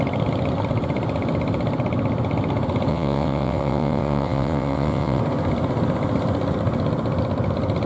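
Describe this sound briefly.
Motorized outrigger fishing boats running steadily under engine power as they come in toward shore: a constant engine drone over a dense noise bed.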